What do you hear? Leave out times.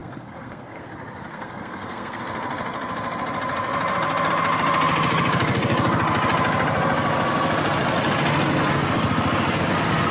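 Road traffic passing close by: vehicle engines and tyres swell and fade as they go past.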